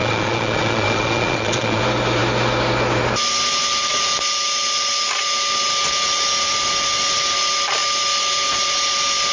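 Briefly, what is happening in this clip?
TIG welding arc on a steel tube housing.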